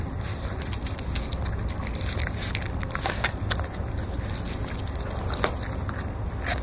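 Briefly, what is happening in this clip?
Donovan Pinscher puppy eating raw meat from a bowl: irregular wet chewing and smacking clicks.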